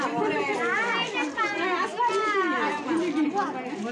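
Several voices talking over one another, women's and children's, in lively overlapping chatter.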